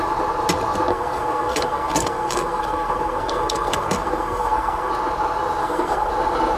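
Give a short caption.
Light clinks and clicks of dishes and utensils being handled, bunched in two spells, over a steady appliance-like hum.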